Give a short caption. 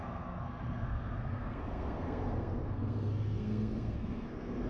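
Scania bus on the move, heard from a camera mounted on the outside of the body: a steady rumble of engine and tyre noise with wind on the microphone. Other vehicles swish past several times.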